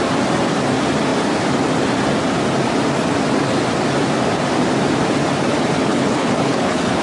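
Fast river current rushing steadily, a continuous even hiss of flowing water.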